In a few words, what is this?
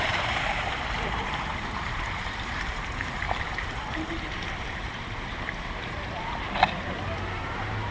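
mall ambience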